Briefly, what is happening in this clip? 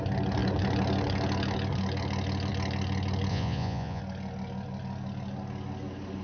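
1997 Dodge Ram 1500's 3.9-litre Magnum V6 idling steadily through a straight side-exit exhaust with no muffler and a gutted catalytic converter.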